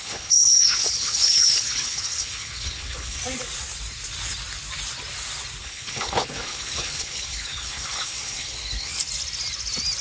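A bird calling twice with short, high whistled notes near the start, with fainter chirps near the end, over the soft swish of footsteps through tall grass.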